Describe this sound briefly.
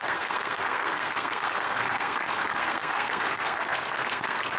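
Audience applauding.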